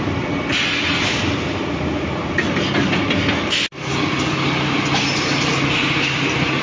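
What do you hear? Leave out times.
Automatic welded-wire-mesh machine running: its pneumatic welding heads clatter with many short clicks over a steady machine hum as the wire mesh is fed and welded.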